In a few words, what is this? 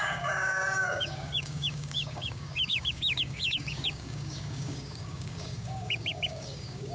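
duckling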